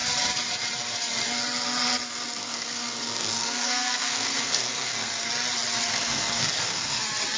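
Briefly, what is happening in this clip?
Electric angle grinder running steadily with a flap disc grinding rust off an iron railing, a high whine over gritty hiss, its pitch dipping slightly now and then as the disc bears on the metal.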